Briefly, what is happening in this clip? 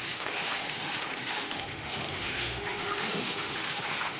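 Twin-shaft circuit board shredder running and crunching scrap circuit boards.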